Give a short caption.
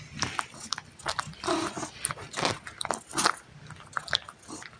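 A tabby cat suckling on a person's bare arm as a kitten nurses.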